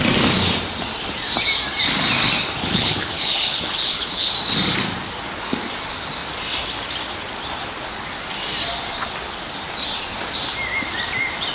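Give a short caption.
Small birds chirping and singing all through. There are three short, sharp noises.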